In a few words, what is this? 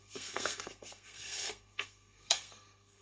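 heat gun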